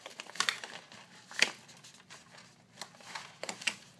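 Irregular small snaps and rustles of an inflated glove and a clear Rainbow Loom rubber band being handled as the band is wound around the glove's cuff, the sharpest snap about one and a half seconds in.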